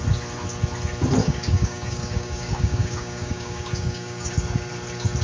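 Irregular low rumbling and soft bumps of handling noise as the phone, milk carton and glass are moved about, over a faint steady hum.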